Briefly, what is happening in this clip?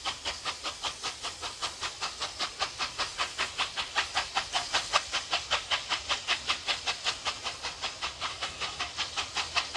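Steam locomotive 5910, a New South Wales 59 class 2-8-2, hauling a train, its exhaust chuffing in a fast, even beat with steam hiss.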